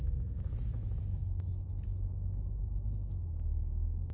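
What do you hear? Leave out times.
Low, steady rumble of a car driving slowly, engine and tyre noise, with a few sharp knocks.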